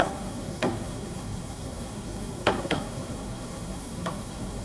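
Staples being pried out of a convertible-top corner bow with a pointed tool: about five short, sharp clicks spread over a few seconds, two of them close together, over a faint steady hiss.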